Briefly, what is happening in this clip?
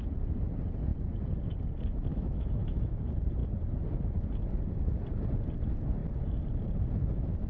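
Steady rush of wind on the microphone of a Honda CB1300 Super Bol d'Or motorcycle riding along at speed, with its engine and road noise underneath.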